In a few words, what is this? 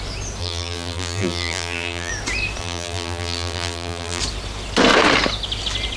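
banging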